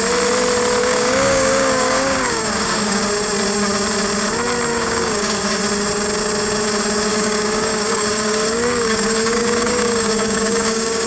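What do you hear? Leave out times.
Quadcopter's electric motors and propellers whining, picked up close by the camera mounted on the frame. The pitch wavers up and down as the craft flies.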